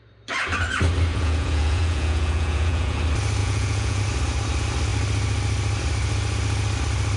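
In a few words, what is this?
motorcycle engine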